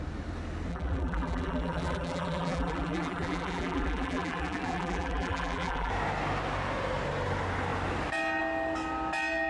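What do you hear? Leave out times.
Bells ringing.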